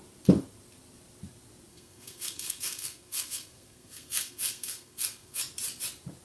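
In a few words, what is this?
spray can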